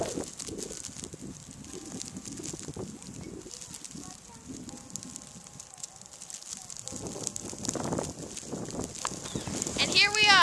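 Footsteps crunching through fresh snow, irregular, with low rumble on the microphone.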